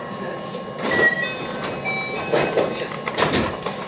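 Inside a JR West 223 series 2000 electric train standing at a station platform: a steady cabin hum with a few sharp clunks and short beeping tones from about a second in.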